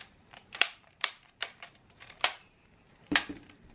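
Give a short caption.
Plastic laptop screen bezel being pressed onto the display lid, its clips snapping into place in a run of irregular sharp clicks, some louder than others.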